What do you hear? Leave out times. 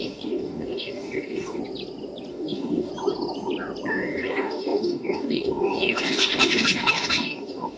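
Dawn chorus of wild birds at a waterhole: many short chirps and calls overlapping over a steady low background noise.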